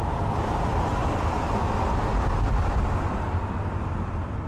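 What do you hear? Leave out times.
Volkswagen Touran driving along at steady speed: continuous tyre-on-asphalt and engine noise, changing abruptly in level and tone at several edits between shots.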